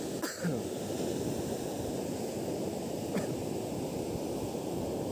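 Ocean surf breaking and washing up a sandy beach, a steady wash of noise. Two brief sounds fall quickly in pitch, about half a second in and again a little past three seconds.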